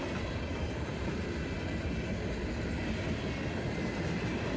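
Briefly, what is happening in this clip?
Freight train cars rolling past, a steady noise of steel wheels on the rails.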